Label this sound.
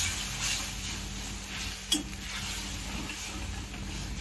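frying pan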